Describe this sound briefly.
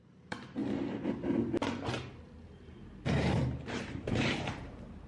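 Knocks, thumps and rustling from a delivery parcel of skincare products being handled and opened, in a string of separate bumps.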